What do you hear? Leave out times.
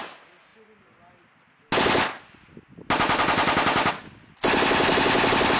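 Machine gun firing bursts of automatic fire.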